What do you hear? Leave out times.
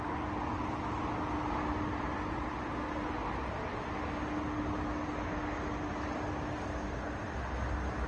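Steady rumble of airport and road traffic noise: jet airliners' engines on the airfield mixed with passing cars.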